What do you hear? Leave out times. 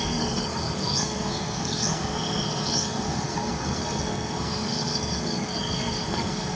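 Insects trilling in a chorus.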